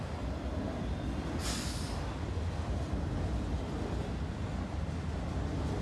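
Freight train's autorack cars rolling past close by: a steady rumble of steel wheels on the rails, with a brief hiss about one and a half seconds in.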